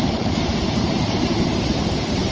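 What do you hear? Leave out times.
New Holland CR8.90 combine harvesting corn, with a tracked tractor pulling a grain cart alongside: heavy diesel engines and machinery running at a steady, loud, even hum.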